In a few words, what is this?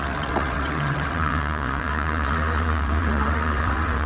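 street ambience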